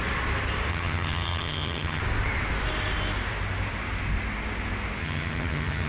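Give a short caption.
Jet engines of an Airbus A320-family airliner rolling along the runway, heard across the airfield as a steady rushing noise.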